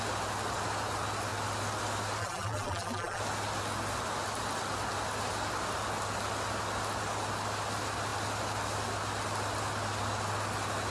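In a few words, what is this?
rain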